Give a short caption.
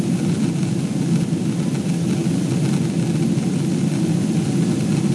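Steady cabin drone inside a Boeing 777-200 in flight, heard from a window seat over the wing: an even, low rush of jet-engine and airflow noise.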